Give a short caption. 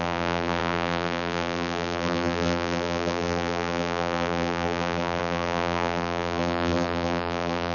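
Sea surf washing onto the shore.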